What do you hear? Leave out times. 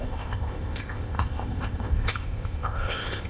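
Close-miked biting and chewing of a sauce-dipped, breaded fried chicken drumstick: irregular crunching crackles, some louder bites standing out, over a steady low hum.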